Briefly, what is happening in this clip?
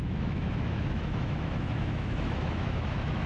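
Motorcycle engine running steadily at cruising speed, mixed with wind rushing over the microphone.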